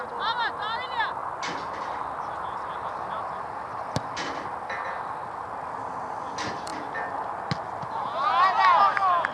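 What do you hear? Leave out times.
Football players shouting to each other across an open pitch.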